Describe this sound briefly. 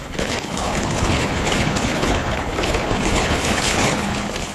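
Gloved hands scooping and crumbling loose potting soil into a small plastic pot: long stretches of gritty rustling and crackling.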